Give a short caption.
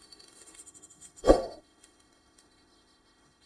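A couple of sharp clicks.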